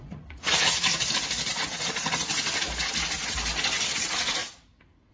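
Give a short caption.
A grinder spins a red abrasive disc against an aluminium Honda Dio AF18 crankcase half to clean its surface, giving a steady high whine over a hiss.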